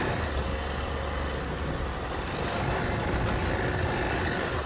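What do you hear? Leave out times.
KTM 890 Adventure R's parallel-twin engine running under way at low speed on a dirt track, its revs rising and falling several times as the throttle is opened and closed, with tyre and gravel noise beneath.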